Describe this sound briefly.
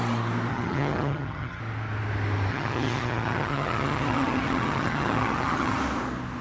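A series of hot hatchbacks accelerating hard past one after another.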